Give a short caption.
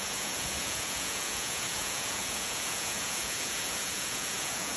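A waterfall rushing down over rock ledges in a steady, full rush of white water.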